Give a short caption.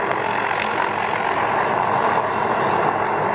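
Light helicopter hovering: steady engine and rotor noise with a thin high whine running through it.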